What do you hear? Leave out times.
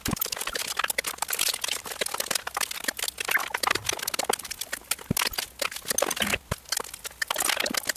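Hand assembly of a 3D printer kit's frame and parts, run at time-lapse speed: a dense, continuous stream of quick clicks, knocks and rattles from parts, screws and tools.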